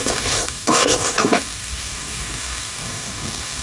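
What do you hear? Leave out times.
A flat metal spatula scraping and stirring a paste of ground cumin, chilli paste, turmeric and salt through hot oil in a metal karahi, the spices sizzling as the masala is fried down.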